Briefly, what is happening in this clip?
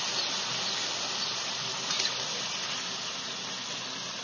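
Chopped bottle gourd sizzling in a steel wok while a metal spatula stirs it, scraping and knocking against the pan several times.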